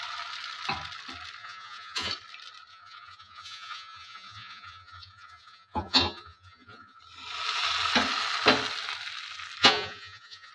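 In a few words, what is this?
sizzling batter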